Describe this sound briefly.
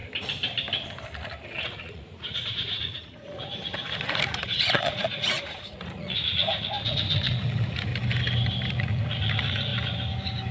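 Small electric motor and gearbox of a toy RC pickup truck whirring in short stop-start bursts as it drives over dirt.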